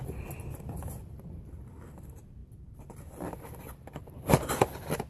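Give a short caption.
Cardboard and plastic packaging being handled and pulled apart by hand.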